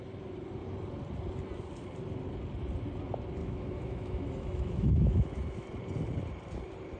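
Outdoor low rumble of wind on the microphone with a faint steady hum, swelling louder for about half a second about four and a half seconds in.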